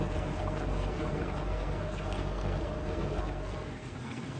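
Boat motoring slowly: a steady engine hum and tone under a hiss of moving water. The low rumble drops away near the end.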